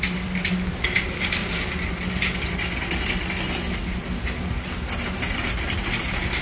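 Steady low hum and rumble of a large warehouse store's interior, with faint irregular clicks scattered through it.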